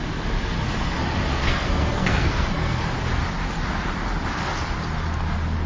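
A car passing on a wet street: a hiss that builds for a couple of seconds and then eases off, over a steady low rumble.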